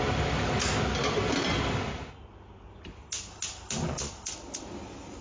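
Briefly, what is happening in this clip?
Clicks and clunks of a Breville rice cooker being set up: the inner pot seated.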